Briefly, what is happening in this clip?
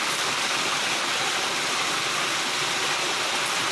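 Steady rush of flowing water.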